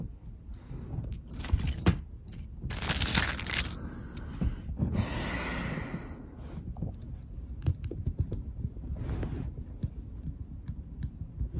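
Small plastic Lego pieces clicking and clattering as they are handled, with fabric rustling; the longest rustle comes about four and a half to five and a half seconds in.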